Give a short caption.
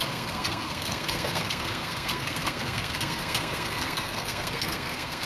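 Gauge 0 tinplate model train running on metal track.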